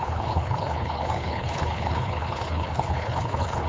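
Mahindra 475 DI tractor's four-cylinder diesel engine running steadily under load as it pulls a fully loaded trolley, a low, even chugging rumble.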